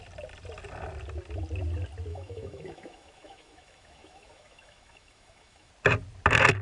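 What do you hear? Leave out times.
Underwater sound through a GoPro camera's waterproof housing.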